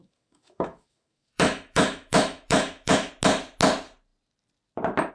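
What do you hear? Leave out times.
Hammer striking a metal grommet-setting tool to set a grommet through canvas on a wooden board: one blow.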